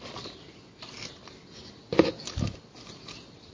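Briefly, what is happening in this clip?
Scattered light clicks, taps and rustles of a plastic tub being handled and the dry leaves inside it being poked.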